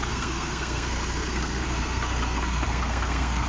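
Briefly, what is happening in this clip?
MAN TGM 18.250 truck's six-cylinder diesel engine idling steadily, growing gradually louder.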